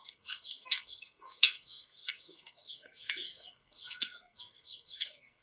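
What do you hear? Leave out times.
Small birds chirping continuously in quick, high twitters. Scattered sharp clicks and smacks from hand-eating rice off a steel plate cut through.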